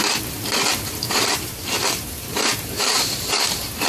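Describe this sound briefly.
Someone chewing a mouthful of corn nuts (toasted corn kernels), crunchy and loud.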